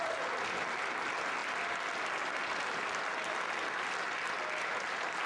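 Audience applauding steadily, a dense patter of many hands clapping, greeting a nominee as he is introduced.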